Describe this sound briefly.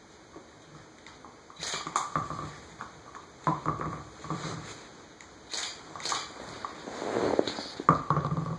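Corgi puppy moving about on a hardwood floor with a rubber chew toy.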